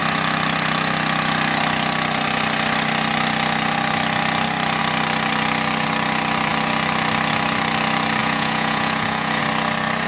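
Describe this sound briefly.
Small single-cylinder petrol engine running steadily, driving a fish-feed pellet extruder as it turns out floating pellets.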